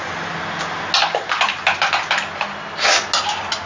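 Metal spoon stirring thick yogurt and spices in a plastic mixing bowl. It starts about a second in with a busy run of scrapes and clicks against the bowl's sides.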